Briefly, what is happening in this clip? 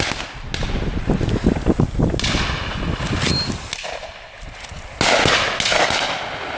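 Distant shotgun fire from a driven pheasant shoot: many irregular shots, some in quick pairs, each echoing across the valley.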